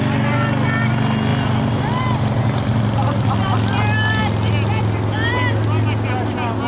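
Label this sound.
voices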